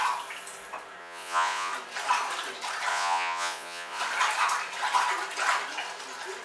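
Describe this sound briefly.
Acorns being rinsed by hand in water: irregular splashing and swishing.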